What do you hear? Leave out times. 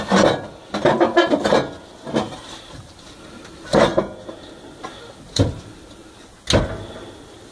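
A pocket knife scraping and nicking at the insulation of the oven igniter's wires, mixed with irregular clicks, knocks and rattles of metal as gloved hands work inside the oven compartment.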